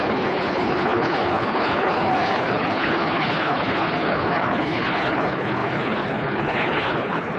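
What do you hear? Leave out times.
Airbus A350-900 airliner's Rolls-Royce Trent XWB turbofans at takeoff thrust as it climbs out overhead.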